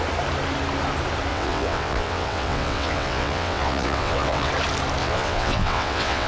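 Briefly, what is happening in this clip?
Steady rush of a high-water river current flowing past, an even wash of water noise with a low rumble beneath it.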